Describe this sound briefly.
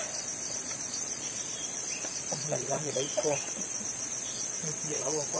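Forest insect chorus, a steady high-pitched trill that runs on without a break.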